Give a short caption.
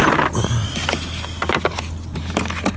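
Metal hand tools (sockets, bits, wrenches) clinking and rattling as they are handled and picked out of a plastic socket-set case: irregular sharp clicks and clatters.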